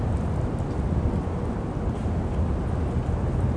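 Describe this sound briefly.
Wind and handling noise on a handheld camera's microphone.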